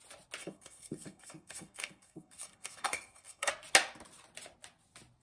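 A deck of tarot cards being shuffled by hand: a run of quick, irregular soft clicks and flicks of cards sliding against each other, with two sharper snaps about two and a half and three and a half seconds in.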